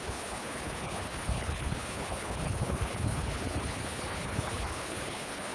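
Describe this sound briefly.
River water rushing over rapids, a steady, fairly loud hiss of white water.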